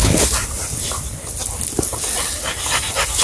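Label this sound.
dog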